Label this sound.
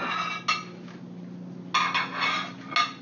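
pots and pans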